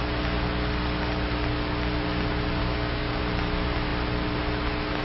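Steady electrical hum and hiss of an old film soundtrack, with no other sound.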